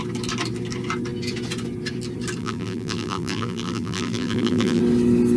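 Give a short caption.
Scattered clicks, clinks and light knocks of small steel parts, bearing wheels and screws being handled and fitted by hand, over a steady low hum.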